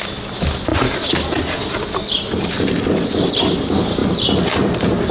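Cardboard and tape being handled, with scattered sharp clicks and rustling. Behind it a bird calls a quick series of short falling chirps.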